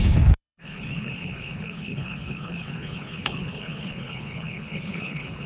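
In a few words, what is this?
frogs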